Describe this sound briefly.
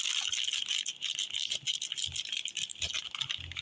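Plastic snack packet crinkling steadily as it is handled and cut open with scissors.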